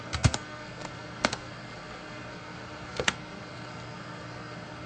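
Computer keyboard keystrokes: a few scattered taps in small clusters, about half a second in, around a second and a half, and a pair a little after three seconds, over a steady low hum.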